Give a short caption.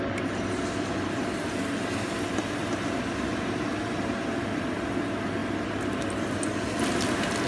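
Battered cauliflower florets deep-frying in hot oil.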